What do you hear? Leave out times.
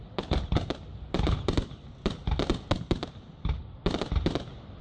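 Aerial fireworks display.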